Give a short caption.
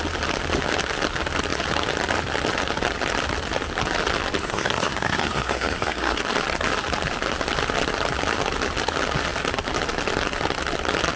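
Heavy rain falling steadily on wet tarmac: a dense, even hiss of drops, with a low rumble coming and going underneath.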